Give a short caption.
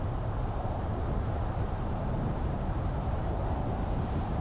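A car being driven along a road: steady tyre and engine rumble.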